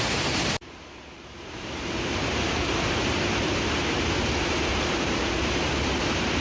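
Indoor pool water rushing and splashing as a steady hiss. It cuts off abruptly about a second in, then the water noise fades back up and holds steady.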